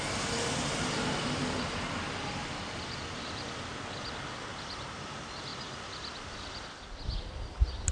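Outdoor background noise that swells over the first couple of seconds and then eases, with faint high chirps. Near the end a louder low rumble with a few sharp pops takes over.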